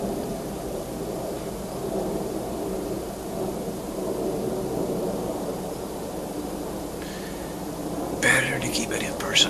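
A man's voice talking low and indistinctly, muffled, over a steady low hum, with a clearer burst of speech near the end.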